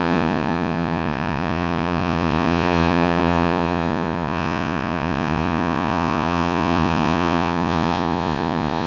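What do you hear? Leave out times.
Fire trucks on an emergency run. First a fire engine's diesel engine revs as it pulls out.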